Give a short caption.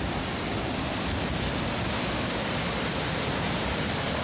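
Loud, steady rush of whitewater pouring from dam outlet pipes and churning over rocks in the river below.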